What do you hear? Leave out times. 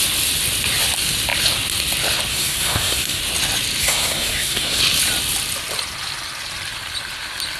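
Rice sizzling in melted butter in a frying pan as it is stirred with a wooden spoon to soak up the butter, with a few sharp clicks.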